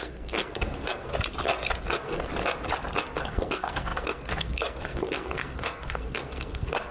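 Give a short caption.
Close-miked ASMR eating: a person chewing and biting food, a dense run of rapid sticky clicks and crackles from the mouth.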